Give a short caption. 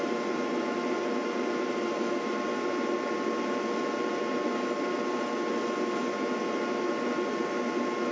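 Small high-speed motor running steadily under load with a constant high whine, typical of the powered cutter spindle on a rose engine lathe taking a cut in the wood.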